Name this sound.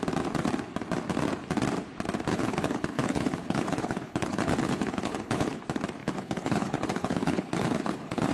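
fireworks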